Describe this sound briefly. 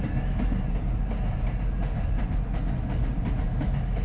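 R62A subway car on the 7 express running on the rails: a steady rumble of wheels and track with faint clicks.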